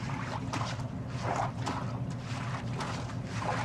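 Water sloshing and swishing in a large wok as it is scrubbed out by hand, in repeated strokes, over a steady low hum.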